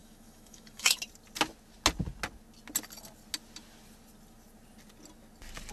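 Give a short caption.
Camping gear being handled in a small space: rustling of fabric bags with scattered clicks, clinks and knocks of small items being moved and set down.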